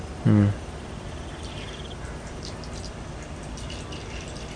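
Water squeezed from a plastic squeeze bottle trickling and dripping faintly into a small plastic water dish. A short vocal sound from a person comes about half a second in.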